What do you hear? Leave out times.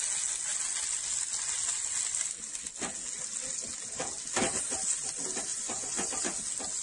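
Okra sizzling in oil on a flat griddle pan, a steady high hiss.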